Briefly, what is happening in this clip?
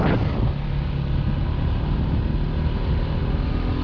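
Quad bike engine running under way, its pitch rising and falling with the throttle, heard from the rider's helmet.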